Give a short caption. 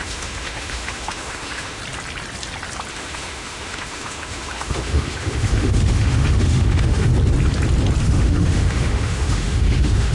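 Steady rain with low rolling thunder.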